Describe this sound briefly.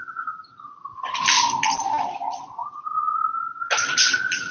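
Watercolor paint flicked from a brush onto a large sheet of paper.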